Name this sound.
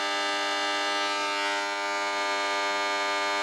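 electrical buzz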